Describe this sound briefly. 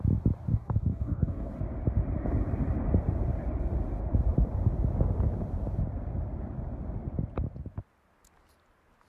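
Wind buffeting the phone microphone in uneven gusts, over the rumble of traffic on a road bridge.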